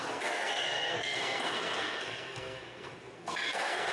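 Squash ball struck hard by rackets and cracking off the court walls, a few sharp hits each ringing out in the echoing court.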